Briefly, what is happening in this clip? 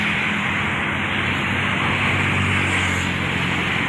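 Motorcycles and cars driving on a flooded, wet road: engines running over a steady hiss of tyres and water, in several clips joined by abrupt cuts.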